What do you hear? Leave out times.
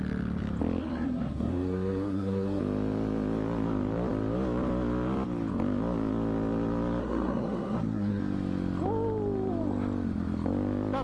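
Yamaha Warrior 350 ATV's single-cylinder four-stroke engine, on an aftermarket exhaust with a carburettor, running under load on a dirt trail. Its pitch rises and falls again and again with throttle and gear changes.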